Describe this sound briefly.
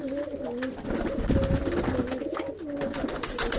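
Flock of domestic pigeons cooing continuously, many voices overlapping, with scattered bursts of sharp clattering and a couple of dull thumps.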